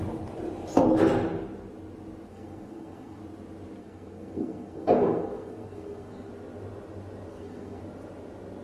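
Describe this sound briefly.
KONE hydraulic passenger elevator riding down.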